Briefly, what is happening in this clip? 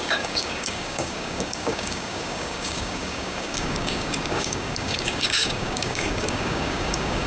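Scattered clicks and scrapes of a metal spoon and fork against a ceramic plate as spaghetti is tossed with an egg yolk.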